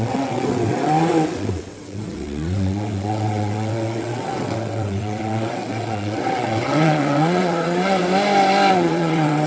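Maruti Suzuki Gypsy's engine revving hard under load as it climbs a steep mud slope. The revs rise sharply at the start and dip briefly about one and a half seconds in. They are then held high with a wavering pitch and fall away near the end.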